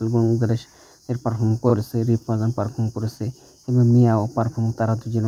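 A man talking, with a steady high-pitched hiss underneath.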